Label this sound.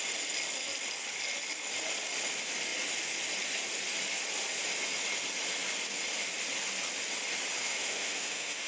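vibrating toy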